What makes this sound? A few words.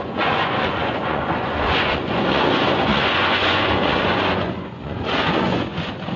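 ground spinner firework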